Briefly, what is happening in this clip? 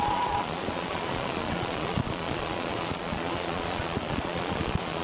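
Heavy rain pouring down, a dense steady hiss of water.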